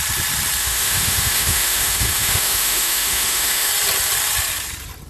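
Saker Mini 4-inch 20V cordless electric chainsaw running steadily as it prunes a tree branch, with a high, even motor whine, then stopping near the end.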